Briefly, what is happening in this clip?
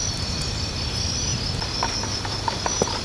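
Crickets chirping in steady pulsed trills, with occasional sharp clicks of a knife cutting on a wooden board.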